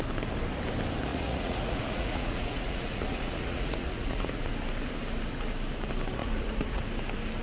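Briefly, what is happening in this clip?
Steady rain falling on a wet city street, an even hiss of drops and patter.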